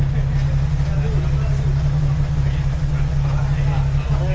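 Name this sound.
hum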